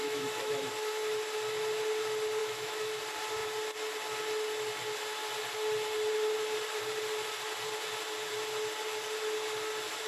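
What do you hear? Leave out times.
A machine's electric motor running steadily: a constant mid-pitched hum over a rushing noise, unchanging throughout.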